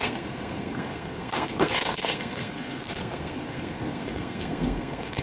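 Pokémon trading cards and a foil booster-pack wrapper handled by hand: a few sharp clicks and rustles as the cards are set down, then light crinkling of the foil wrapper near the end.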